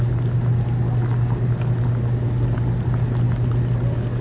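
Pot of sinigang broth simmering gently over low heat, small bubbles popping softly, over a steady low hum.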